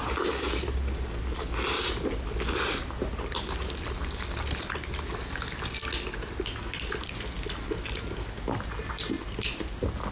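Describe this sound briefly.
Close-miked eating sounds: chewing and biting with wet mouth noises.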